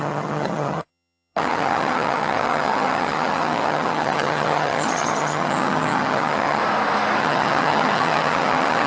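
Steady broad roar of a distant jet airliner high overhead, growing slowly louder as it approaches. A low hum from a helicopter comes first and cuts out about a second in.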